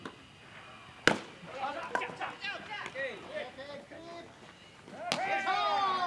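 A baseball bat hits a pitched ball with one sharp crack about a second in. Players' shouts and calls follow. Near the end there is a second, softer knock, then louder shouting.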